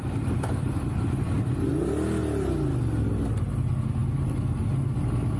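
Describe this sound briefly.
Sport motorcycle engines running during a group ride, over a steady low rumble. Several times the pitch rises and falls as the bikes are revved and pull away.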